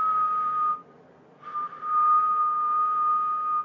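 A person whistling a steady single note into the microphone of a CB/ham transceiver as a whistle test on SSB, twice: about a second, then a longer whistle of about two seconds. The whistle drives the MOSFET final stage to about 15 watts output.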